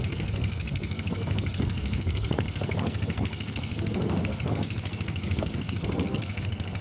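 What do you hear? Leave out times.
Engine of an open motorised cart running steadily as it drives along, with wind and road noise rushing over the microphone.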